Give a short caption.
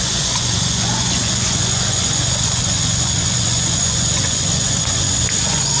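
Steady drone of forest insects: a thin high-pitched whine that holds one pitch throughout, over a softer hiss and a low rumble, with a few faint ticks.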